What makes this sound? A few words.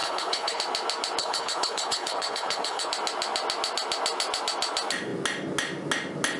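hammer on anvil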